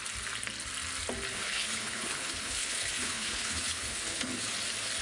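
Onion, garlic and red pepper sofrito with freshly added grated tomato sizzling steadily in hot oil in a non-stick frying pan, stirred with a wooden spatula.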